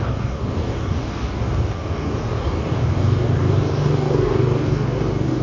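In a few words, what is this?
traffic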